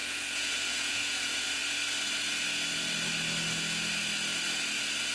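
Grizzly milling machine running an end mill through a metal block, a steady cutting hiss and whine while it finishes the top and the small stud of the part.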